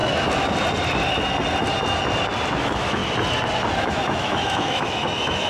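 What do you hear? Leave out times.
Hoofbeats of a Colombian trote y galope horse trotting on a wooden sounding board: a fast, even, clattering rhythm that runs on without a break.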